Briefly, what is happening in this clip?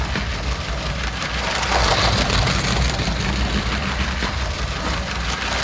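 LEGO High-Speed Passenger Train (set 60051) running laps on plastic track, its battery-powered electric motor whirring and its wheels rattling over the rails.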